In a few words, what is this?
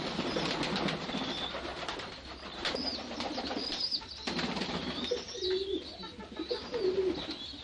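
pigeon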